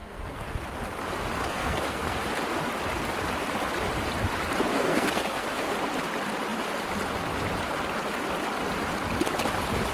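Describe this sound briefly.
Shallow stream rushing over rocks in a riffle, a steady hiss of moving water.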